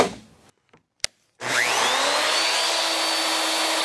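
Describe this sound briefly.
Plunge router with a 1-inch guide bushing in a mortising jig.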